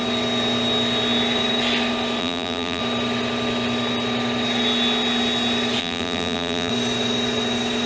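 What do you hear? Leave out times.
A table saw starts up and runs with a steady hum while a board is fed through the blade.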